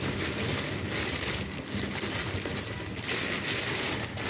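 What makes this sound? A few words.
plastic bag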